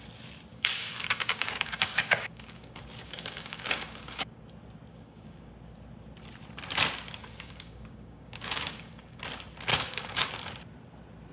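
Crinkly packaging being handled in several short bursts of crinkling and rustling, with quiet gaps between them.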